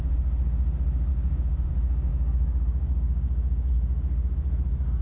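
Steady low rumble of the moving Copper Canyon passenger train, heard from on board.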